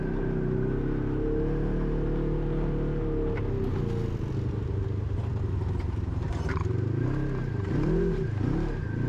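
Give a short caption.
Off-road vehicle engine running under changing throttle, its pitch rising and falling as it accelerates and backs off, with a few knocks from the machine working over rough trail.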